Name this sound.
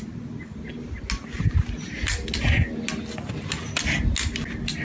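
toy gun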